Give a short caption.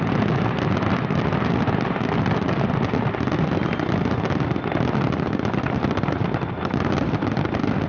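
A large professional fireworks display: dense, continuous crackling and popping from many aerial shells and comets firing at once.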